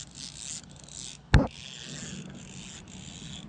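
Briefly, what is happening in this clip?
Fishing reel being cranked in repeated bursts as line is retrieved, a whirring, clicking mechanism.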